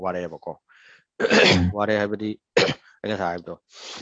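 Speech, interrupted about one and a half seconds in by a loud, rough throat clearing.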